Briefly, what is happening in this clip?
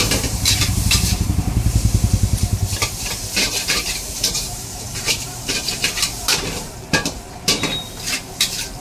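Noodles sizzling in a hot wok on a gas burner, with metal tongs repeatedly clanking and scraping against the wok as the noodles are tossed.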